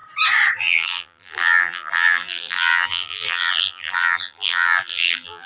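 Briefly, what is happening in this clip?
Alexandrine parakeets calling nonstop: a dense run of short, rapid squawks and chirps with hardly a pause.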